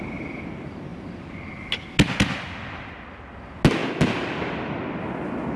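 Holy Nishiki canister shells bursting overhead: two pairs of sharp bangs, the first about two seconds in and the second about four seconds in.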